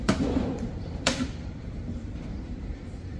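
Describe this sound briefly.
Hard plastic clicks and knocks from a collapsible portable camping toilet as its lid is pressed down and flipped open: a few sharp clicks.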